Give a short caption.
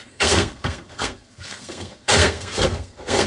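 Digging by hand in a dirt and rubble floor: a shovel scraping through loose earth and stones.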